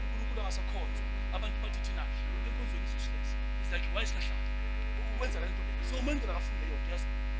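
Steady electrical mains hum with a stack of buzzing overtones, running without change, with faint scattered voices over it.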